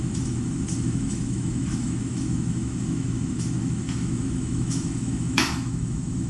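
Steady low background rumble, with faint scattered clicks and one sharper click about five seconds in.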